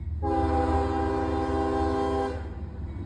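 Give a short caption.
CSX diesel locomotive's multi-note air horn sounding its crossing warning.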